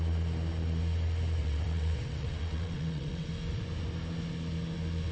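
Align T-Rex 500 XT electric RC helicopter in flight: a steady drone from its rotor and motor, with the level dipping slightly a few times, over a constant hiss.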